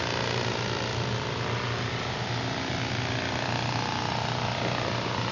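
AeroVironment Nano Hummingbird flapping-wing drone in flight, its wings and drive motor giving a faint, steady buzz.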